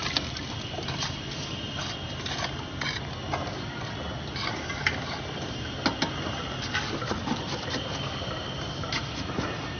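Mason's trowel scraping and tapping on cement and the steel rods of concrete footing moulds: irregular short clicks and scrapes over a steady hiss.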